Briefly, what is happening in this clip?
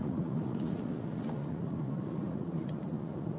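A car driving, heard from inside the cabin: a steady low rumble.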